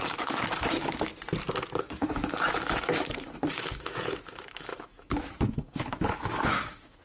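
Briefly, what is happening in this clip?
Plastic-wrapped trading card packs crinkling and rustling as they are pulled out of a hobby box and laid down on a table.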